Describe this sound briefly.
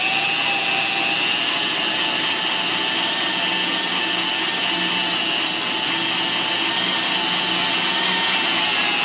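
Handheld electric drill driving a core drill through a valve guide bore in a 454 big-block Chevy cast-iron cylinder head, the motor running at a steady pitch under cutting load.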